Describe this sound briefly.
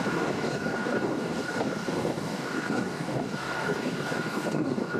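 Sailboat's auxiliary engine running under way through choppy water, with a steady high whine through it and water rushing along the hull.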